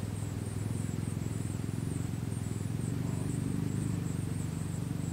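An insect chirping in a fast, high-pitched pulsing trill, over a steady low hum; no gunshot.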